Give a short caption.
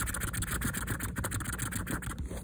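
Fast fingernail scratching on a white faux-leather handbag, dense and rapid.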